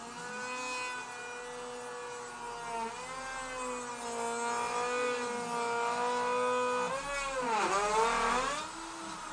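CNC router spindle whining as it cuts a pocket into a wooden board, its pitch wavering as the cutting load changes. About seven and a half seconds in it bogs down sharply and recovers, loudest at that point.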